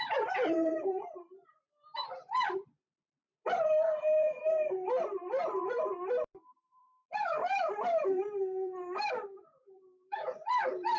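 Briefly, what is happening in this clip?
Puppy whining and howling in drawn-out, wavering cries, in four bouts with short pauses between them.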